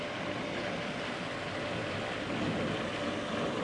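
Steady splashing of water from a pool's sheer-descent water feature pouring into the pool.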